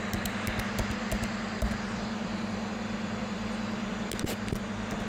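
Light, irregular clicks of keys being typed as a password is entered, over a steady low hum, with three louder clicks near the end.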